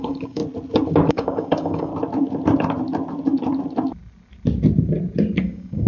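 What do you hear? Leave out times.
Screwdriver turning screws out of an old Black & Decker drill's metal gear housing.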